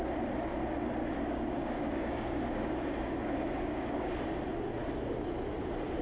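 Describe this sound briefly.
Interior of a MARTA rapid-transit rail car running on the track: a steady, loud rumble of wheels and running gear with a constant low hum under it, which on this car includes its loud heater.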